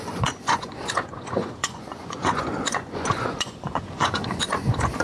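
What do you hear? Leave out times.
Hi-Lift jack being worked up its steel bar by the handle.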